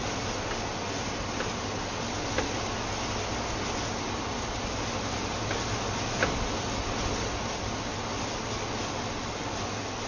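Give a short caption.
Steady outdoor background noise: an even hiss over a constant low hum, with a few faint ticks here and there.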